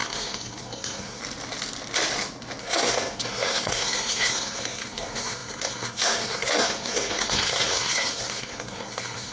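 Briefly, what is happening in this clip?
Topps Chrome trading cards handled and sorted by hand: irregular sharp clicks and taps as cards are flicked and set down, over a steady crinkly rustle.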